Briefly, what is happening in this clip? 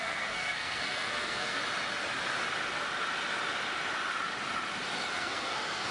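Long electric-hauled intermodal freight train passing.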